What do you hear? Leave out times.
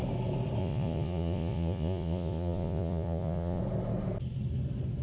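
A turbocharged pulling tractor's engine at full revs under load.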